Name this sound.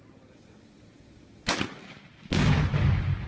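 explosion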